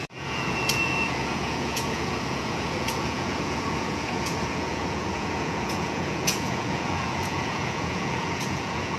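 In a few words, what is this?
diesel locomotive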